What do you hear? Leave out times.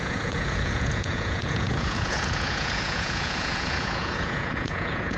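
Steady road traffic noise from cars and vans passing on the road beside the tracks.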